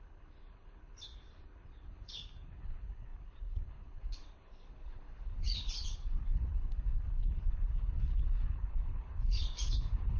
Youstman Street - Wind, Birds and Cars
מחוז ירושלים, מדינת ישראל, 2 April